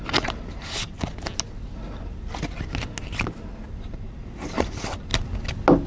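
Handling of a trading card, a plastic card sleeve and a rigid clear plastic top loader: light rustling and small plastic clicks, with a quick run of three or four sharper clicks near the end.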